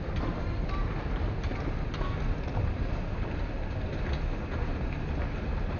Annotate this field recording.
SoundWalk, Enter the MRT station, Across the walk to the platform, (Sound and Taiwan -Taiwan SoundMap project/SoundMap20121129-12), Binaural recordings, Sony PCM D50 + Soundman OKM II